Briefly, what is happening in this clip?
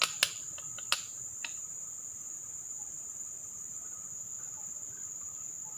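A steady, high-pitched insect chorus.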